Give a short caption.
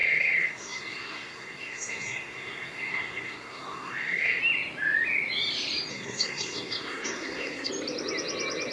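Garden birds singing and chirping.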